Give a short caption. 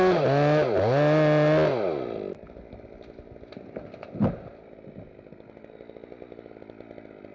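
Holzfforma G366 two-stroke chainsaw, a copy of the Stihl MS361 with its top revs raised to match, running at full throttle through a tree trunk.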